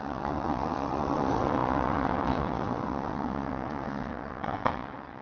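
A road vehicle passing by: its engine and tyre noise swells to a peak about one and a half seconds in, then fades away. A short sharp click is heard near the end.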